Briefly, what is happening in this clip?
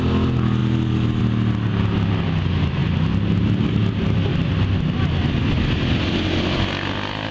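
Motorcycle engines running on a road-racing circuit, a continuous loud din.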